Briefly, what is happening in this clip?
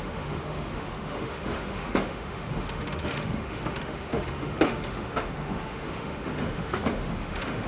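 Passenger train running over the rails, its wheels clacking irregularly over rail joints and switches under a steady rumble.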